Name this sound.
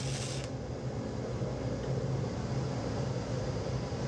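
welder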